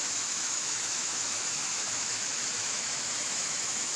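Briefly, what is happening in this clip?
Steady rushing of white water pouring over rock ledges in a waterfall cascade, close to the microphone.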